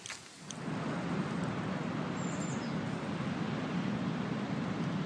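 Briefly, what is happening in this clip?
Outdoor ambience.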